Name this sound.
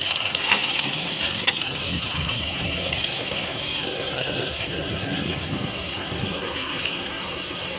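tractor engine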